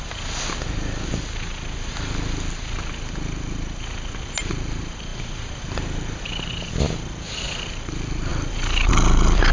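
Domestic cat purring steadily, close up. A single sharp click about halfway through, and louder handling noise near the end.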